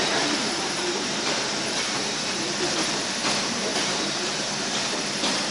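Jelly candy flow packing machine running: a steady mechanical whir and hiss with sharp clicks from its moving parts at uneven intervals.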